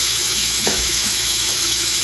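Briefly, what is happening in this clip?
Bathroom sink tap running steadily into the basin, with a few small splashes and knocks as water is splashed onto the face.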